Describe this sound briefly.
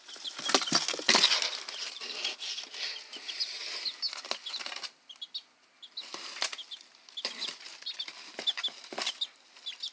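Young partridge and golden Sebright chicks peeping over and over in high short chirps, with wing flapping and scuffling in wood shavings.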